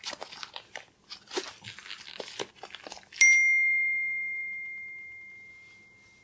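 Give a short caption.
Shoelaces being pulled and tied on canvas sneakers: a quick run of rustles, small snaps and cloth scrapes.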